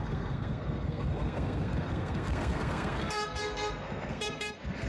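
Busy road traffic with a loud, steady engine rumble, and a vehicle horn sounding: one blast about three seconds in, then two short toots about a second later.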